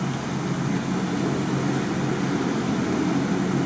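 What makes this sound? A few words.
mechanical rumble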